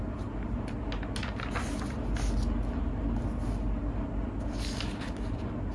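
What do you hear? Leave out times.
Pages of a printed paper magazine being turned by hand: several short, soft paper rustles and swishes as the sheets are lifted and flipped over, over a steady low hum.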